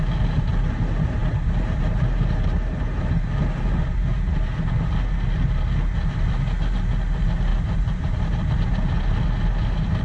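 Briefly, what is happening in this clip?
Boat engine running steadily at cruising speed, with a strong low rumble and the rush of wind and water.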